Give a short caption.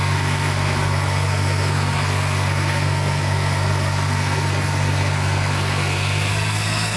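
Two-stroke diesel engine of an Ingersoll-Rand portable screw air compressor running steadily.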